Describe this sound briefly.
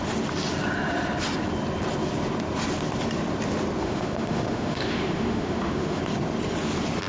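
Handling noise: scattered light clicks and rustles over a steady low room hum.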